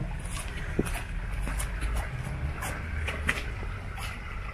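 Footsteps on a stone-paved path, a faint, irregular run of light clicks at walking pace, over a low steady rumble.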